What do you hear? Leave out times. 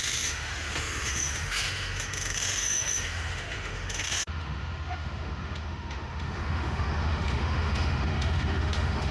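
Construction machinery.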